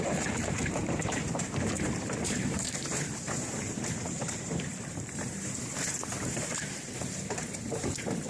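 Thin sheet ice breaking against a sailboat's hull as the bow pushes through it: a low grinding rumble full of sharp crackles and snaps, loudest in the first few seconds.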